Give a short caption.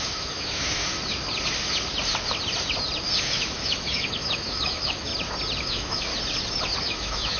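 Forest ambience: a steady high-pitched insect drone.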